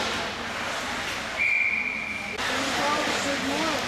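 A hockey referee's whistle: one steady, shrill blast about a second long in the middle, over rink chatter and crowd voices.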